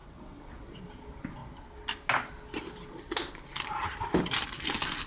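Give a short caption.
Cardboard model-kit box in clear shrink-wrap being handled and turned: scattered sharp clicks and knocks.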